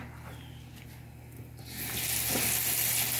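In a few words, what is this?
water tap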